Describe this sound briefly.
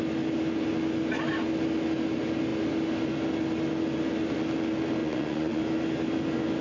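Jet airliner cabin beside the wing engine during the climb after takeoff: the turbofan engines' steady drone, with a strong low hum over rushing airflow noise.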